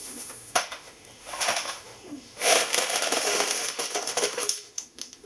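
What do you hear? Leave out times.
Ice cubes clattering into a plastic blender jar as they are tipped from a plastic tub: a few sharp knocks first.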